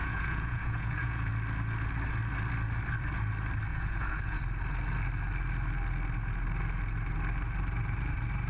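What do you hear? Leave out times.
Baja SAE off-road buggy's small single-cylinder Briggs & Stratton engine running steadily as the car is driven, heard from the car itself.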